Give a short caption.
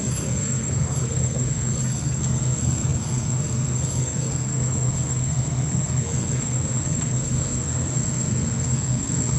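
A steady low hum runs throughout, with a thin, continuous high-pitched insect whine above it.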